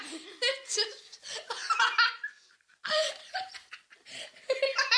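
People laughing hard in several bursts, with short pauses between them.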